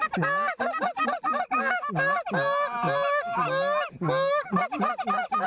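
Canada goose honking and clucking: a rapid, unbroken run of short calls, several a second, loud and close.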